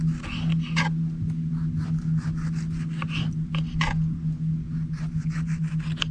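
Knife slicing a yellow sweet pepper into rings on a plastic cutting board: irregular sharp cuts and scrapes, with stronger ones about a second in, around four seconds and near six seconds. Under it runs a steady low hum.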